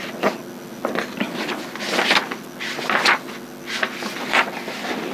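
Paper pages of an atlas rustling as they are handled and turned, in a few short bursts, with one sharp snap of paper about four and a half seconds in.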